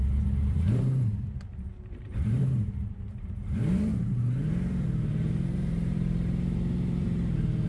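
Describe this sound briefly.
Supercharged car engine heard from inside the cabin while driving.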